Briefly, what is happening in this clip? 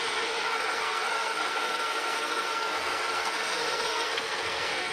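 Metal lathe running under power while turning a steel shaft in a roughing cut, a steady mechanical drone with a constant high whine from the drive.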